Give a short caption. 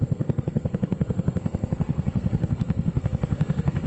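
RAF Boeing Chinook tandem-rotor helicopters hovering and lifting off, their rotors making a fast, steady blade thudding, with a steady high-pitched whine over it.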